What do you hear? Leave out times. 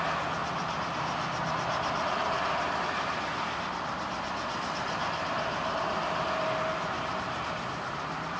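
Light helicopter idling on the ground with its main rotor turning, a steady engine and rotor sound.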